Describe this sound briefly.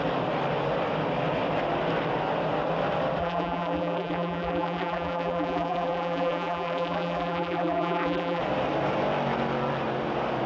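A field of 358 dirt modifieds, small-block V8 race engines, running together as one steady, dense engine sound.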